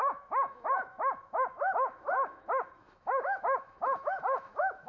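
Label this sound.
dog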